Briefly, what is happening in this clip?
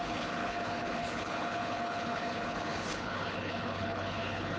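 Steady background hum and hiss with a faint constant whine running underneath.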